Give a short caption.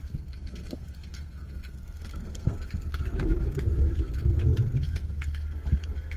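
Underwater sound recorded through a camera's waterproof housing.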